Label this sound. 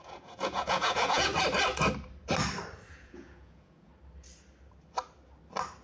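saw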